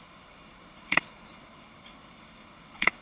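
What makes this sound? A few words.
computer mouse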